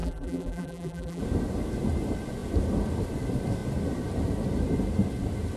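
Rolling thunder over steady rain: a low rumble that swells about a second in and eases off near the end.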